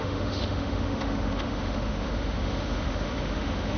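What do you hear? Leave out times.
Motorboat engine running slowly at low revs with a steady low hum.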